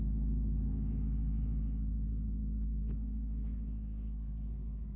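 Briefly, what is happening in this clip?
2000 BMW E39 M5's 4.9-litre S62 V8 idling steadily.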